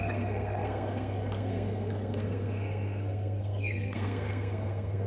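Badminton play in a large hall: several sharp taps of rackets striking a shuttlecock and a few short squeaks of court shoes, over a steady low hum and general hall noise.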